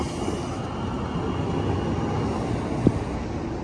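Class 399 tram-train running past along the track in a steady rumble, with a single sharp knock about three seconds in.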